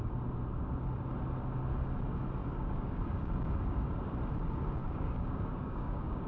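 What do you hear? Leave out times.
Steady road and engine noise inside a car's cabin while driving.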